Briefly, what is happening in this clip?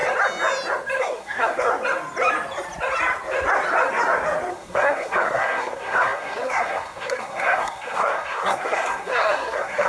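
A group of small dogs barking and yipping continuously, many barks overlapping, heard faintly.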